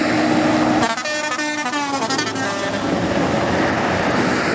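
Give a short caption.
Pakistani buses driving past on a road, their engines running amid tyre and road noise that rises and falls as each goes by, with a vehicle horn sounding at times.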